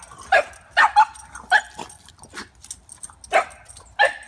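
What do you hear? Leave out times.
Small dog barking in a quick, sharp series of about eight barks at a squirrel beyond the fence, the last bark trailing off briefly.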